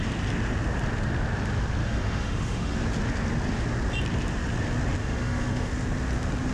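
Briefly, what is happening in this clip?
Heavy wind buffeting on the microphone of a KTM Duke 390 ridden at speed, over the bike's single-cylinder engine running at a fairly steady note.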